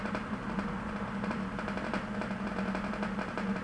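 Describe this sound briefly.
A steady low mechanical hum with no speech, unchanging in pitch.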